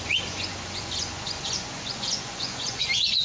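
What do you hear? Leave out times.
Palila (Hawaiian honeycreepers) calling: many short, high chirps throughout.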